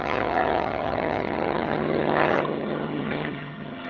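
Propeller aircraft engine running steadily, heard as a stack of steady tones.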